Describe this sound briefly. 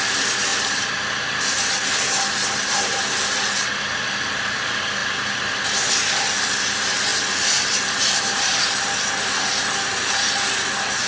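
A shoe repair finishing machine runs steadily with a constant whine while a piece of leather is held against its spinning sanding wheel. The rasp of the sanding breaks off briefly several times as the leather is lifted away from the wheel.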